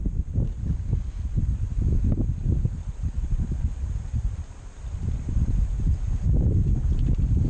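Wind buffeting the microphone: an uneven low rumble that dips briefly about four and a half seconds in and picks up again near the end.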